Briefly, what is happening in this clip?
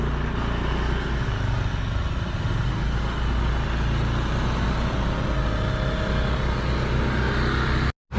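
Motorcycle riding sound, filmed from the bike: a steady engine note under loud wind rushing over the camera's microphone.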